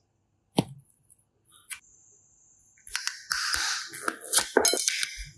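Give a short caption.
Slime being squeezed and pressed by hand: sticky clicks and crackles.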